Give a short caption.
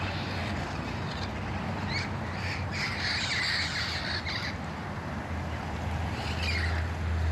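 A large flock of parrots squawking with many overlapping harsh calls.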